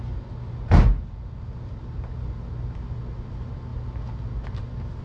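1971 Oldsmobile Cutlass Supreme's V8 idling steadily, running well after its Quadrajet carburetor was rebuilt and tuned. About half a second in, a car door is slammed shut once.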